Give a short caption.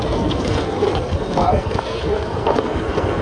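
Golf cart driving along a gravel road.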